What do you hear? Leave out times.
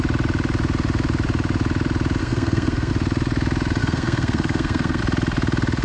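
Honda CRF250L dual-sport motorcycle's single-cylinder engine running steadily at low speed, with no revving.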